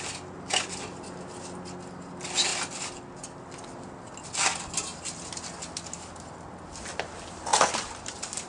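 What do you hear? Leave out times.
Dry sticks and twigs being snapped by hand and pushed into a small metal stove made from a semi-truck oil filter: scattered sharp snaps and rustling of dry kindling.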